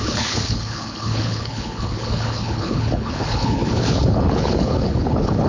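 Jet ski running under way across choppy water, its engine a steady low drone, with wind rumbling on the microphone and water rushing and splashing at the hull.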